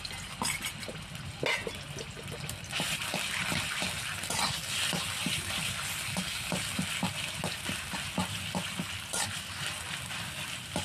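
Ground chicken paste sizzling in hot oil in an aluminium kadai, with a metal spatula scraping and tapping against the pan as it is stirred. The sizzle gets fuller about three seconds in, and the sharpest tap comes about one and a half seconds in.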